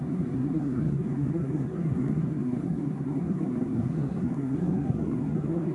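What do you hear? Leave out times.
Steady cabin noise inside a Boeing 737-300, a dense low hum from the CFM56-3 engines and the airflow.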